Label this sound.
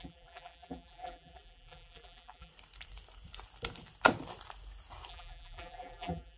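dough mixing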